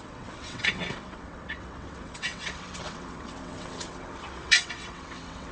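Camp cookware and utensils clinking and knocking as they are handled: about eight scattered clinks, the loudest about four and a half seconds in, over a faint steady hum.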